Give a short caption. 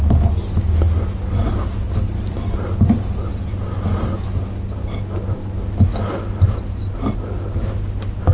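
Hands squeezing and rubbing crumbly biscuit dough in a glass mixing bowl: a soft, irregular patter of rustles with occasional light clicks of fingers against the glass, as the dough is just coming together after the milk has gone in. A faint steady low hum runs underneath.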